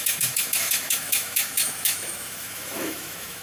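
Rear freehub of a full-carbon road bike (a Novatec hub) ticking as the wheel spins down: the pawl clicks slow from about eight a second to about two a second and stop about two seconds in.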